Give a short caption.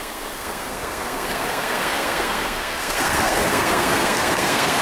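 Ocean surf.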